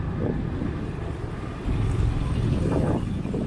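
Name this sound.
motorbike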